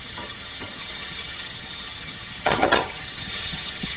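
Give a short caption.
Onion, celery and garlic sizzling in olive oil in a stainless steel skillet while being stirred with a wooden spatula.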